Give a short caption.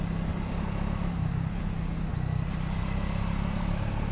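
Triumph Speed 400's single-cylinder engine running steadily as the motorcycle is ridden.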